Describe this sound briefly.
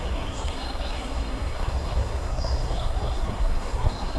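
Outdoor ambience.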